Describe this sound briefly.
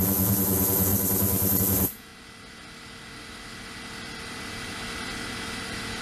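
Ultrasonic cleaning tank running with water flowing in from a pipe: a steady hiss with several held tones.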